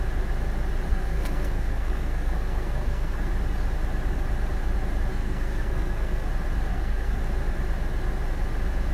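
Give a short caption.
Steady low rumble of background noise, even throughout.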